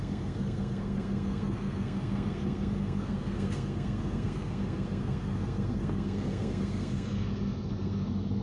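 Passenger train running: a steady low rumble with a constant hum and a few faint clicks.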